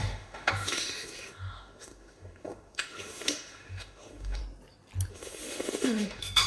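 Jajangmyeon (black-bean noodles) slurped and chewed close to the microphone: three or four separate slurps with soft chewing clicks between them.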